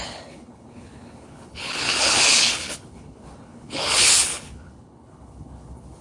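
Three breathy puffs of air breathed out close to the microphone: a faint one at the start, a longer one about one and a half seconds in, and a short, sharp one about three and a half seconds in.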